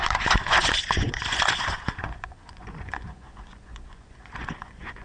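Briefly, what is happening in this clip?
A caught blackfish (tautog) and the landing net holding it scraping and clicking against a boat deck in several bursts.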